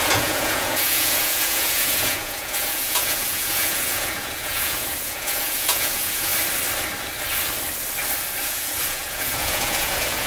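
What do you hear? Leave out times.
Green peas and onion-tomato masala sizzling in a hot metal pan while being stirred with a wooden spatula, with a few sharp clicks along the way.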